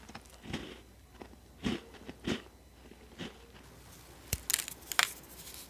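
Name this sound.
shortbread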